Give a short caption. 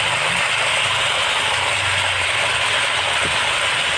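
Ketchup and butter sauce with garlic and onion sizzling steadily in a hot pan.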